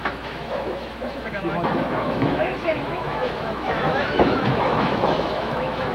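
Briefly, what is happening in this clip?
Busy bowling alley: a steady rumble under people talking and laughing, with a few sharp knocks.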